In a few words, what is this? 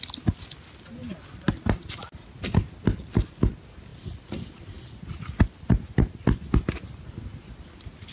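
boiling water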